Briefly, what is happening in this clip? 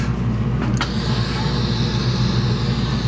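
Steady drone of a dust collection fan.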